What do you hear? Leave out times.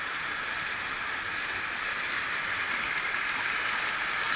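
Whitewater river rapids rushing steadily, heard from a kayak on the water.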